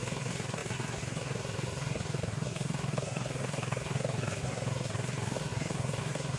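Small petrol engine running steadily, driving a cable winch through a roller chain while the drum winds in steel wire rope.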